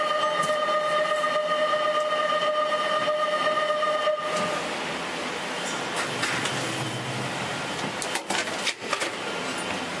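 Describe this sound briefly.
Ropeway gondola leaving its station, heard from inside the cabin.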